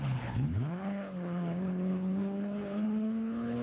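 Renault Clio rally car's engine dropping to low revs through a hairpin, then accelerating hard out of it about a second in, the revs climbing steadily through one gear until an upshift right at the end.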